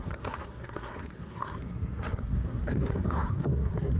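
Footsteps on packed snow, a handful of uneven steps.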